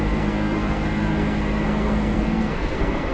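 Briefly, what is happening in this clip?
On-board running sound of a JR Hokkaido KiHa 201 series diesel railcar under way: its diesel engine pulls under power over the steady rumble of the running train, with the engine note climbing slowly.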